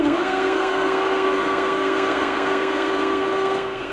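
OKK MH-2P milling machine's 2 hp feed motor driving the vertical head (spindle carrier) down: a steady whine that dips briefly in pitch as it starts and cuts off near the end, over the lower hum of the running machine.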